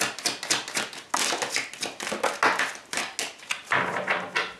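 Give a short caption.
Tarot cards being shuffled by hand.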